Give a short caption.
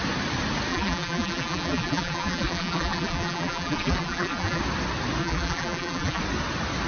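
Fast-flowing stream swollen with snowmelt, rushing over rapids and a small weir: a steady, even rush of water.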